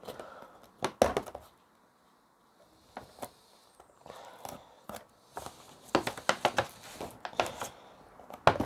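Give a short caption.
Fingernails picking and scratching at sellotape on a cardboard box flap: irregular sharp clicks and short scratchy tearing bursts.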